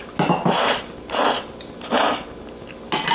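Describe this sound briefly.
Person slurping thick udon noodles from spicy seafood noodle soup.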